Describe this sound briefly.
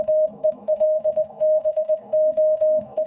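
Icom IC-705's CW sidetone sending a stored keyer memory in Morse code: one steady tone of about 600 Hz keyed on and off in dots and dashes. The message spells out the operator's name, QTH Melbourne, the radio and its power (705, 10 W) and ends with BK.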